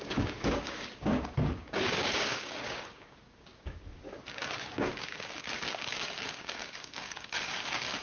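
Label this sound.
plastic packaging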